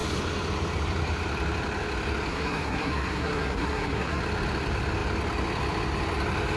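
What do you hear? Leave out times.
2019 Nova Bus LFS city bus with a Cummins diesel engine approaching and pulling in to a stop, its engine growing louder as it nears.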